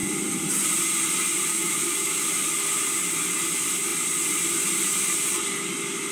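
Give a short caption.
Sawmill saw running steadily while timber is fed through it by hand.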